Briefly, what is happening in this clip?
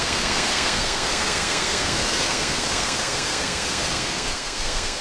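Waterfall and whitewater creek rushing: a loud, steady roar of falling and tumbling water.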